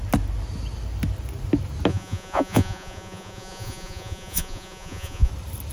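About half a dozen sharp, scattered clicks and taps of small tools and parts during iPhone XR disassembly, the loudest about half a second and two and a half seconds in, over a low steady hum.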